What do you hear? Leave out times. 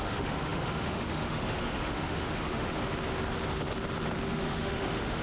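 Single-cylinder 125cc motorcycle engine running at steady revs while riding, with heavy wind noise on the microphone.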